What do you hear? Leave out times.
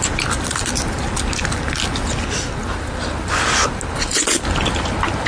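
Close-up mouth sounds of eating: crunching and chewing crispy fried chicken.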